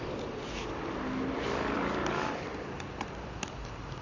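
A vehicle passing by, its hum swelling and fading across the middle, followed by a few light clicks near the end.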